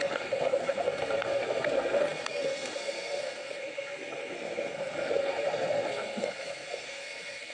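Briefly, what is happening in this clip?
Scuba breathing heard underwater through the regulator.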